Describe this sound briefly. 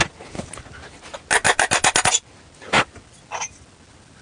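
Mallet tapping a rear main seal installer tool, driving a classic Mini's rear main seal down over the primary gear and into place.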